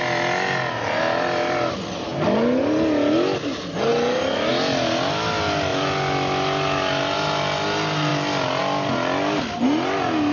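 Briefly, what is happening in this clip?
Turbocharged 5.7-litre LS1 V8 of a Formula Offroad buggy revving hard under full throttle, its pitch rising and falling again and again as the driver works the throttle up the hill.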